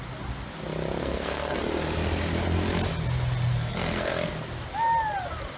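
An engine passing by: its hum builds from about a second in, peaks, drops in pitch about three seconds in as it goes past, and fades away before the end.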